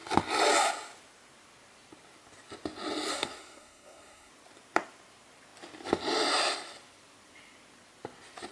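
Cross-stitch needle clicking as it pierces the fabric, each click followed by a swishing rasp of silk thread drawn through: four stitches, about one every three seconds.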